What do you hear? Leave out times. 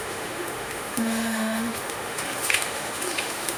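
An egg frying in oil in a ceramic wok on an induction cooktop: a steady sizzle with crackles, and a spatula tapping and scraping against the pan as the egg is turned.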